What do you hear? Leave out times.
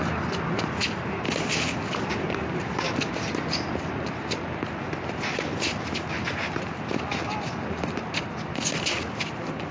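Tennis rally on a hard court.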